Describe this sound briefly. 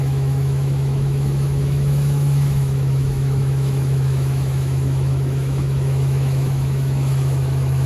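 Small boat's outboard motor running at a steady cruising speed, a constant low drone, with water rushing and spraying off the hull.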